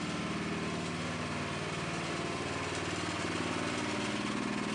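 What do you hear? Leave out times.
Sears Suburban garden tractor engines running steadily after a cold start, warming up on fresh fuel.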